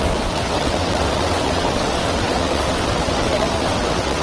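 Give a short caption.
Small waterfall rushing steadily over a rock slab close by, a dense unbroken hiss of white water.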